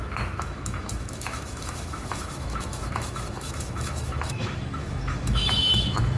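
Stone pestle pounding whole spice seeds, coriander among them, in a stone mortar: a quick, irregular run of stone-on-stone knocks, several a second, crushing the seeds coarsely.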